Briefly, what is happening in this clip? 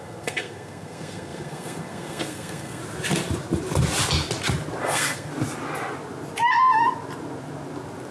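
Rustling and light knocks as a heavily pregnant British Shorthair cat moves over a blanket and climbs out of a cardboard box.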